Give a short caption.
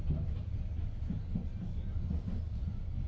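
A 2012 Hyundai New Super Aerocity city bus under way, heard from inside the cabin near the front: its C6AE CNG engine running with a low, steady rumble that swells and eases as the bus drives on, mixed with road noise.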